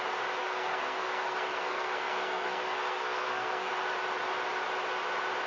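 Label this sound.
hiss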